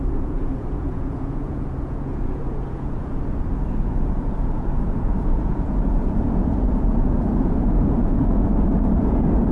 Rouen, France - Jeanne d'Arc bridge
Below the Jeanne d'Arc bridge, with the heavy sound of the tramways.